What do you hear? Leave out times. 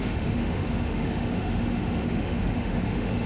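Steady low rumble of background noise.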